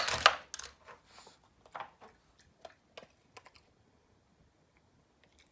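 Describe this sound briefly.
Plastic pieces of a Nina Ottosson dog puzzle toy clicking and clattering as a small dog noses and paws the sliding blocks and cones, in bursts of rapid clicks.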